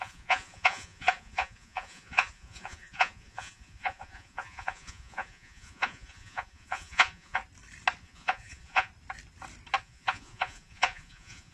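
Water buffalo grazing, tearing off mouthfuls of grass: short, crisp ripping snaps in an uneven run of about two or three a second.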